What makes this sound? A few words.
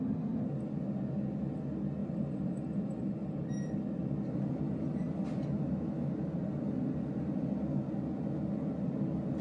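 hammer and anvil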